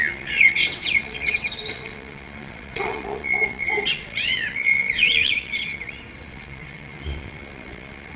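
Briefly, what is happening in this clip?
Male common blackbird singing.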